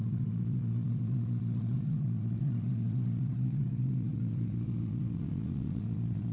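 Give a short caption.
Porsche Boxster Spec Racer's 2.5-litre flat-six engine running steadily at idle. The pitch holds level throughout.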